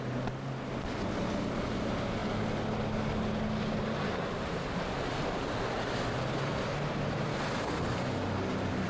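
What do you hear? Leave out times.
Outboard boat motors running under throttle, their hum shifting in pitch as the boats work through the waves, over the steady rush of surf and churning wake water.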